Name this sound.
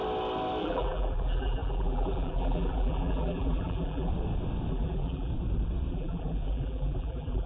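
freight train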